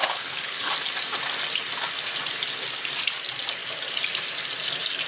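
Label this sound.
kitchen faucet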